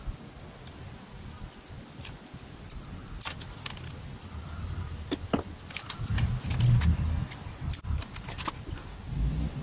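Small clicks and rattles of hands tying a plastic crate to a wooden pole, with plastic knocking and a sharp click about 7.5 seconds in, over a faint low rumble.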